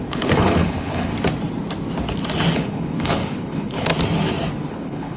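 Plastic clicks and short scraping rustles as a Telefunken C 1400 VHS-C camcorder is handled and its viewfinder swung down. A few sharp clicks stand out, the loudest a little after four seconds in.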